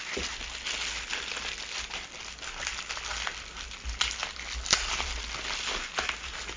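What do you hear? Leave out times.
Packing wrap crinkling and rustling continuously as it is unwrapped by hand, with many small crackles.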